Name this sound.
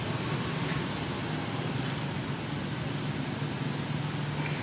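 engine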